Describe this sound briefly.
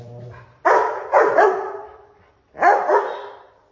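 Pet dog barking: a quick run of about four barks.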